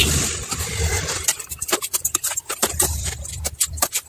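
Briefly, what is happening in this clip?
Scattered clicks and knocks of plastic wire connectors being pulled off a Canon LBP2900B laser printer's power supply board, and of the board being handled and set down on a bench.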